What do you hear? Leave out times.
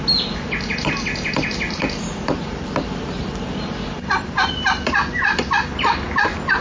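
A kitchen knife cutting through a round of fresh soft cheese and knocking sharply on the wooden cutting board, with birds chirping throughout.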